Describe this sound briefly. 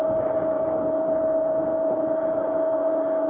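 Razor SX500 electric dirt bike's motor whining at one steady pitch as it cruises at constant speed, over a rushing low rumble of wind and tyre noise.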